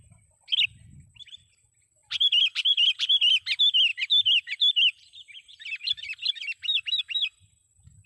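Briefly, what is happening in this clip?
Sooty-headed bulbul (kutilang) decoy bird calling.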